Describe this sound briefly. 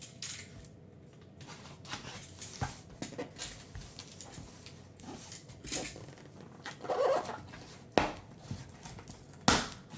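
Cardboard case of card boxes being handled and opened: scattered knocks, scrapes and rustling of cardboard flaps.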